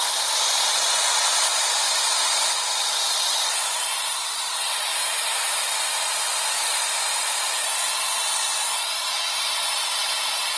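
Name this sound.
static hiss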